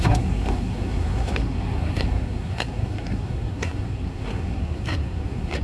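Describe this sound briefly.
A deer crunching carrot as it chews.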